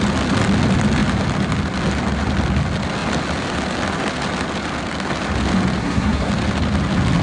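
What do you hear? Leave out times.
Steady rain falling on a car's windscreen, heard from inside the car.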